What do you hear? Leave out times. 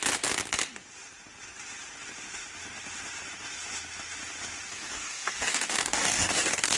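TNT Fireworks Iron Horse fountain burning, giving dense crackling over a spraying hiss.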